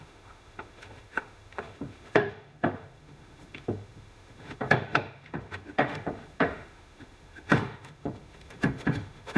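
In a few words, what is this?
engine mount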